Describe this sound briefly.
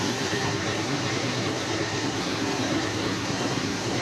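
Railway locomotive running steadily: a loud, unbroken mechanical drone with a deep hum and a few steady higher tones.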